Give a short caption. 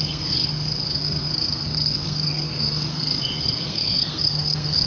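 Field crickets singing: a high, evenly pulsing chirp that goes on without a break, over a faint low hum.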